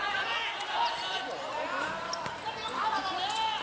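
Football players and onlookers shouting and calling out during five-a-side play on a hard outdoor court. A sharp thud of the ball being kicked on the court comes about halfway through.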